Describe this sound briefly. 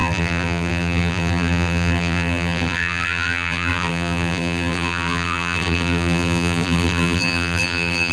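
Fairground kiddie train running along its track with a steady low rumble.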